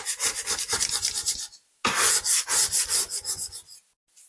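A knife blade scraped quickly back and forth across a wooden butcher-block counter, clearing off flour, in two runs of rapid strokes with a short pause between them.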